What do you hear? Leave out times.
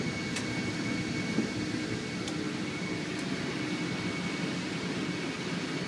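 C-17 Globemaster III's four turbofan engines at takeoff and climb power, heard inside the cockpit as a steady, dense engine-and-airflow noise with a faint high whine.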